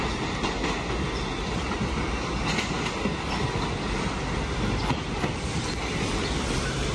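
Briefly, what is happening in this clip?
New York City subway trains, an R46 and an R68-series car set, rolling into the station with a steady rumble and clatter of wheels on rail that grows louder as they draw near.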